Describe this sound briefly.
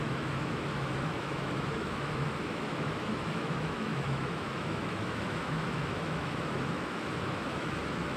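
Steady rush of water flowing down a canalised stream's culvert, foaming past a flexible cofferdam and diversion pipe, inside a stone-vaulted tunnel.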